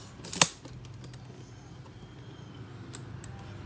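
A sharp click about half a second in, after a softer one at the very start, then a steady low hum with a few faint ticks.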